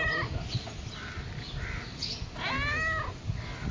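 Tortoiseshell cat meowing twice, begging for food: a call right at the start and a longer one about three seconds in that rises and then falls in pitch.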